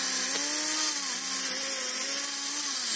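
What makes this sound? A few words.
angle grinder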